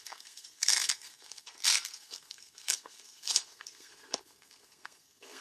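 Rustling and crinkling of plastic tackle being handled close to the microphone, in short bursts about once a second that thin out in the second half.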